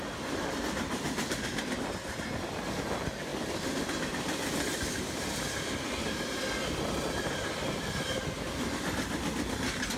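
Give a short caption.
Freight train cars rolling past close by: a steady loud rumble with the clickety-clack of wheels over the rail joints.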